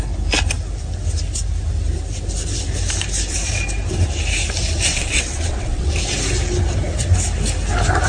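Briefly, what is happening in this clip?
Soft scratching and rustling of yarn as it is worked with a metal crochet hook.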